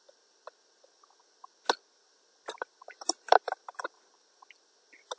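Computer mouse and keyboard clicks: a single click about one and a half seconds in, then a quick run of clicks, as files are selected and deleted.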